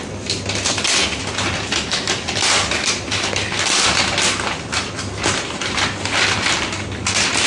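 Clear plastic zip pouch being opened and handled: irregular crinkling and crackling of stiff plastic. The crackles are loudest about two and a half and three and a half seconds in, and the crinkling grows denser near the end.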